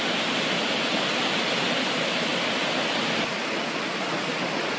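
Muddy, debris-laden flash-flood water rushing down a street in a steady, continuous torrent.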